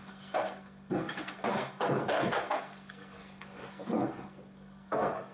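A small freezer cabinet being set down and shifted into place on a wooden board stand: a series of knocks and scrapes, busiest around one and a half to two and a half seconds in, with a last knock near the end. A steady low hum runs underneath.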